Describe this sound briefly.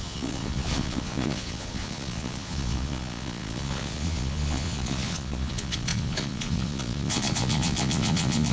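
Chrome side pod bars and hardware clinking and knocking against a steel kart chassis as the side pod is fitted.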